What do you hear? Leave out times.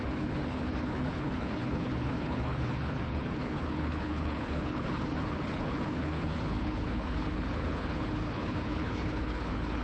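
TVS Apache 200 single-cylinder motorcycle engine running at a steady cruise, mixed with wind and road noise, inside a road tunnel.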